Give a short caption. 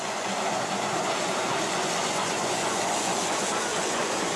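A train running past on the track.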